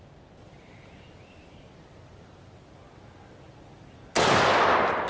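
A single shotgun shot firing a buckshot load, about three-quarters of the way through, starting sharply and dying away over about a second and a half.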